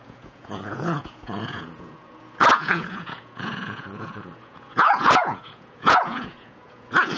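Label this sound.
dog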